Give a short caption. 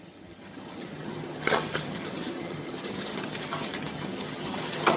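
Soft pumpkin gugelhupf bread being torn apart by hand: faint soft tearing and rustling of the crumb, with scattered sharp crackles from the crust.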